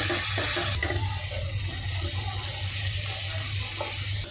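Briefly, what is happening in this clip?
Steel spoon stirring and scraping a sizzling onion-masala mixture in a nonstick kadai, in quick regular strokes.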